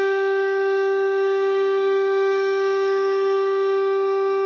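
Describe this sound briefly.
Air-raid siren sounding an air-strike alert.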